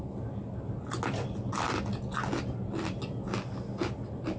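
A person chewing and biting crispy fried food (chicken wings and curly fries): irregular short crunches, the loudest about two seconds in.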